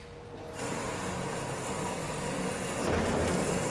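A canister vacuum cleaner on a test rig switches on about a second in and runs with a steady rushing noise. A louder rush rises near the end as the rig starts to pull it.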